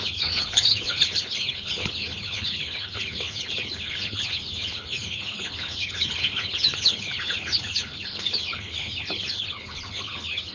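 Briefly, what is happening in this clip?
A flock of half-grown chicks peeping nonstop, many short high calls overlapping.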